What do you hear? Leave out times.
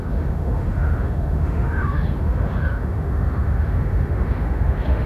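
A few faint short animal calls over a steady low rumble.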